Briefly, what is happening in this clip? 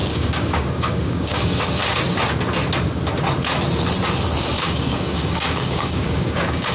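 Pencil lead wired to four 9-volt batteries in series (36 V) dragged across aluminum foil, scratching and sparking in irregular hissing, crackling bursts as it melts a cut through the foil.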